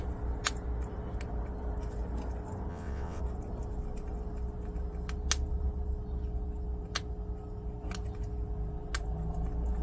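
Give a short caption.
A prairie dog crunching dry wild soybeans: sharp, irregular cracks as the hard beans break between its teeth, about eight in all, over a steady low background hum.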